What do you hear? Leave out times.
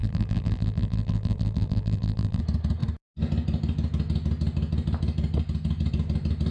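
Triumph Speedmaster 865 parallel-twin idling through Emgo shorty tapered exhaust pipes.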